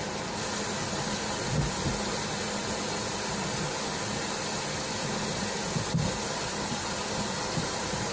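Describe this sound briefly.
Kitchen faucet running a steady stream of water into a stainless steel sink, a constant even hiss.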